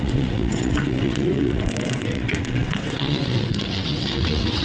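Indistinct background voices of a gathered group of people, with a few sharp clicks near the middle.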